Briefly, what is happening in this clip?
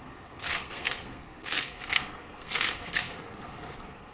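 Kitchen knife slicing a crisp lettuce heart held in the hand, with no cutting board: quick runs of crunchy cuts with brief pauses between them.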